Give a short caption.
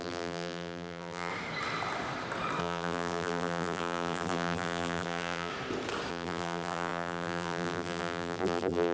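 Table tennis balls clicking off bats and table tops in a sports hall, from the near game and from neighbouring tables.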